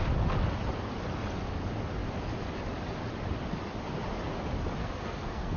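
Waves washing at the water's edge, with wind buffeting the microphone; the heavy wind rumble eases about half a second in.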